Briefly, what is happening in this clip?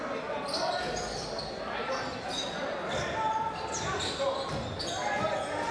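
Basketball game in a gymnasium: the ball bouncing on the hardwood floor amid spectators' and players' voices and shouts, echoing in the large hall.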